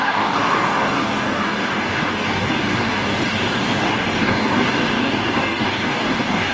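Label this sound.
diesel train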